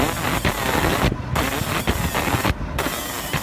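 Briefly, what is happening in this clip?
Fiber laser marker engraving a metal ring turning in its rotary chuck.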